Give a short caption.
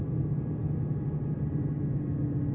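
Airbus A319 cabin noise heard from a window seat over the wing, in descent: a steady drone of engines and airflow with several faint engine tones slowly drifting in pitch.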